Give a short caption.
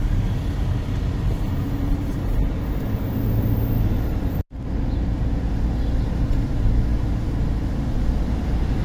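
Steady low rumble of a car's engine and tyres heard from inside the moving car.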